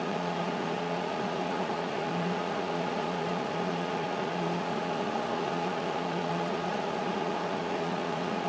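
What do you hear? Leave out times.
Steady hum of running bench equipment, a fan-like drone with several fixed tones.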